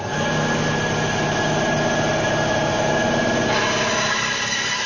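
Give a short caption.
Bandsaw running and cutting through the plastic body of a Nerf crossbow.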